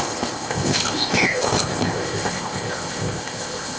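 A few footsteps on dry dirt close to the microphone: light, irregular knocks over the first two seconds as a person walks past, then faint outdoor background.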